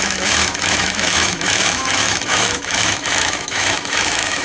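Longarm quilting machine running and stitching through layered fabric and batting, a steady mechanical whir with a regular pulse about three times a second.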